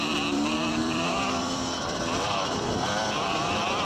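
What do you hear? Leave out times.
Dirt bike engine running under way on a trail, its pitch rising and falling as the rider works the throttle and shifts.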